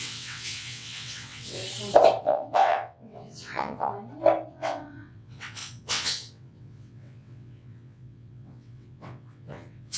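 A bathroom sink tap runs for about two seconds and is then shut off. It is followed by several short, sharp yelps in quick succession, the loudest sounds here, all over a low steady hum.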